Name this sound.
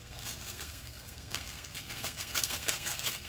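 plastic bag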